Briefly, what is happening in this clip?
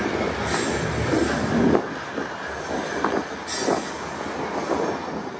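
Loaded iron-ore wagons of a very long freight train rolling along the track, heard from on top of an open wagon: a continuous rumble and rattle of steel wheels and wagon bodies, with scattered sharp metallic clanks.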